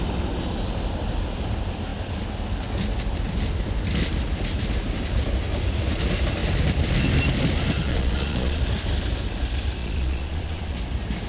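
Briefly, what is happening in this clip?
A Sri Lanka Railways M4-class diesel locomotive and its train passing close by, the engine rumble building as it approaches.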